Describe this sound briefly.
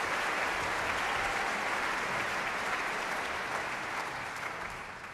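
Large concert-hall audience applauding.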